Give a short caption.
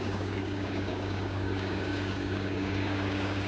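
Motorboat engine running steadily as the boat passes, slowly getting louder, with water lapping against the rocks.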